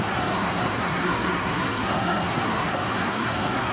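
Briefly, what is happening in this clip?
A MARC commuter train moving slowly through the station, giving a steady rolling and running noise with a constant low hum.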